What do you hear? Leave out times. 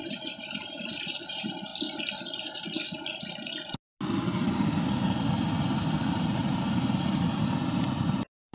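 Meat frying in oil in a wok, sizzling over a gas burner's steady roar.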